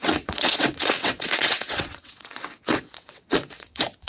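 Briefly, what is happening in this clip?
Hands squeezing, pressing and stretching crunchy foam-bead slime: sticky crackling and crunching. It comes in three bouts with quiet pauses between them.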